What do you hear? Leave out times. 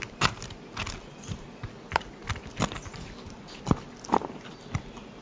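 Crisp shrimp tempura crunching and crackling as a metal spoon digs through it into rice in a wooden bowl.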